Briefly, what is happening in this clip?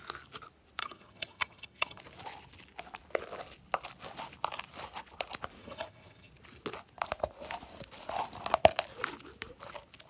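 Red glitter slime worked by hand, squeezed and stretched: a run of sticky clicks and crackles.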